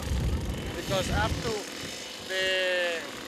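A man speaking, with a low rumbling noise under his voice for the first half that stops abruptly.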